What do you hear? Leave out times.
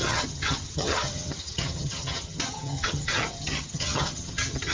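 Garlic and green chili sizzling in hot oil in a metal wok, stirred with a metal spatula that scrapes across the pan in repeated strokes.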